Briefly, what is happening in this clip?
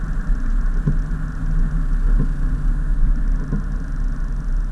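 Mercedes-Benz C-Class coupe driving at speed, heard from inside the cabin: a loud, steady low rumble of engine and road.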